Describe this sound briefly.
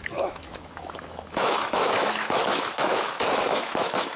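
Pistol shots from several shooters on a firing line, each firing two rounds one-handed with the support hand.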